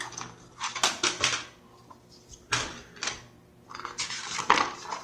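A plastic DVD keep case, its discs and paper insert being handled: a string of sharp plastic clicks and taps with short paper rustles.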